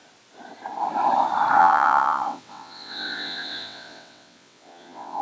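A woman breathing deeply and audibly through her nose in time with a cat-cow yoga movement. There is a longer, louder breath about half a second in, a shorter, fainter one around the middle, and another starting near the end.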